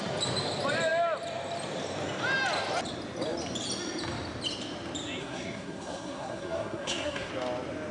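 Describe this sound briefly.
Basketball game in an echoing gym: a basketball bouncing on the hardwood court, sneakers squeaking in short chirps several times, and a steady background of players and spectators talking and calling out.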